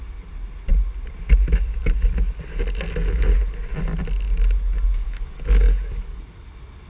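Muffled rumbling, rubbing and sharp knocks on a camera's microphone as the camera is handled and moved, in step with the driver's helmet coming off. The noise stops about six and a half seconds in.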